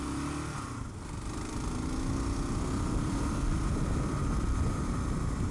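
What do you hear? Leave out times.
2016 Kawasaki KLR650's single-cylinder engine pulling through the gears with rising pitch.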